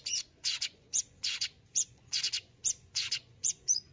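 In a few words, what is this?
songbird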